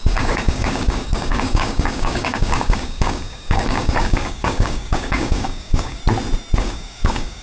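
English springer spaniel smacking its lips and clicking its tongue and jaws over and over, trying to work loose peanut butter stuck to the roof of its mouth. The wet smacks come about four or five a second, starting just after the start.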